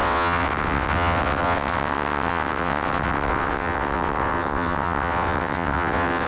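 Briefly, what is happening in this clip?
A road vehicle going by.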